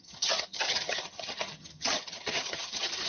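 Thin white protective wrapping being pulled off a smart clock by hand: irregular soft crinkling and rustling, with louder strokes about one second and two seconds in.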